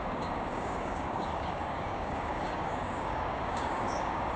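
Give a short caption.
Diesel train noise at the lineside, with small birds chirping throughout.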